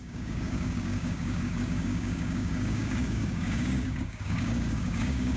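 A 1975 Kawasaki Z1 900's air-cooled inline four-cylinder engine running steadily at idle, with a brief dip in level about four seconds in.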